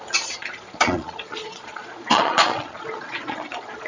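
Spoon stirring thin chicken gravy in a steel kadai: the liquid sloshes, and the spoon knocks sharply against the pan a few times.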